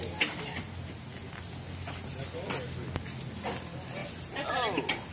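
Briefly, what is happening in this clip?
Brief, indistinct talk among a tree-planting crew at work, over a steady low background hum.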